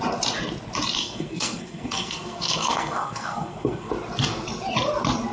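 Small plastic toy shovel stirring wetted instant-snow powder in a plastic bowl: faint, irregular scraping and crunchy clicks.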